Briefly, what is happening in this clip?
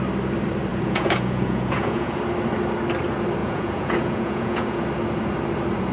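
JCB 3DX backhoe loader's diesel engine running steadily while the backhoe arm digs.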